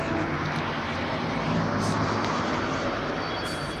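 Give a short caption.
Irisbus Citybus city bus running along, its engine and drivetrain heard from inside the bus at the door. The sound holds steady.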